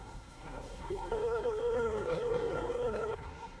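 Telephone ringback tone: one steady ring of about two seconds on a single low pitch, the outgoing call ringing on the line before it is answered. A woman's voice answers near the end.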